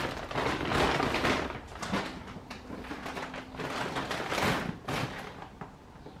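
Woven plastic feed bag rustling and crackling in irregular bursts as it is handled, stuffed with bird netting and pushed onto a shelf; the sound cuts off abruptly near the end.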